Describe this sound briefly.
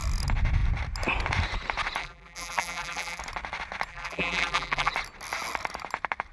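Spinning reel being cranked in several short spurts, its gears and rotor clicking as line is wound in on a lure retrieve.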